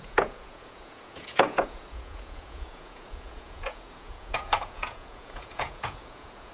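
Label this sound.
machine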